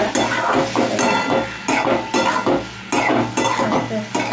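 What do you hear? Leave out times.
Spatula stirring and scraping spiced potatoes in a steel kadai, with many irregular clinks and scrapes against the pan over the sizzle of frying masala. This is the masala being fried down (kosha) with a splash of water.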